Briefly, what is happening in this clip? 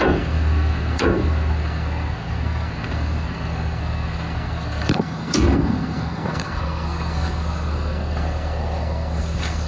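Toyota Yaris Cross's 1.5-litre three-cylinder engine idling with a steady low hum, its bonnet open.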